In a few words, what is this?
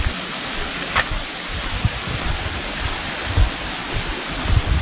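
insects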